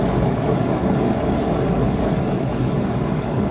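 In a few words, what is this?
propane burner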